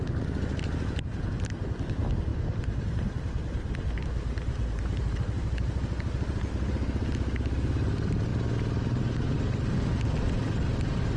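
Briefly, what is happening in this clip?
Motorcycle riding over a rough, stony dirt mountain road: a loud, steady rumble of engine and road noise with scattered small clicks.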